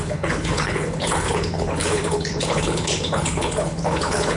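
A man drinking from a plastic bottle in repeated gulps, the liquid gurgling in the bottle and his throat swallowing.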